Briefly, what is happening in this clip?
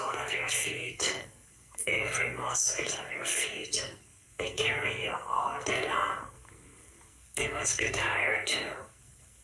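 A woman whispering slowly in short phrases, with pauses between them.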